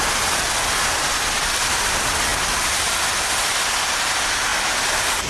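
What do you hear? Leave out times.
Hurricane wind and rushing storm-surge water: a loud, steady roar of noise.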